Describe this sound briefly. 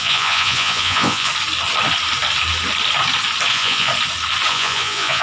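Tofu cubes sizzling in hot oil in a wok, stirred continuously with a wooden spatula that scrapes and knocks against the pan now and then. The tofu is half-cooked and is kept moving so it puffs up round and crispy.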